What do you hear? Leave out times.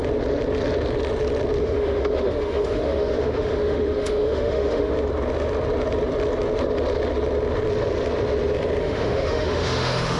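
Steady rumbling noise of a mountain bike rolling downhill: wind on the microphone and tyre noise, with a constant hum underneath.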